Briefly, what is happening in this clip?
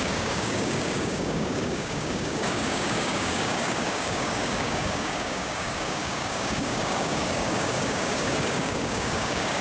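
Sea surf breaking and washing over shoreline rocks: a continuous, steady rush of water.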